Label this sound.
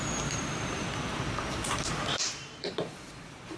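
handling noise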